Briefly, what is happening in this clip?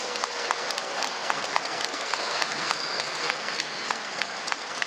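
Congregation applauding.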